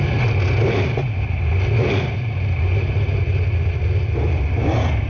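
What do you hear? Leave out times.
Super Late Model dirt race car's V8 engine heard from inside the car.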